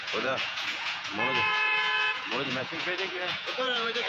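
A vehicle horn sounds once, a steady honk of about a second starting a little over a second in, among people talking.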